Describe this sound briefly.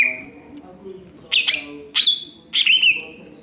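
Cucak ijo (green leafbird) singing loudly: a fast, varied run of chirps and whistles, a pause, a few separate sweeping whistles.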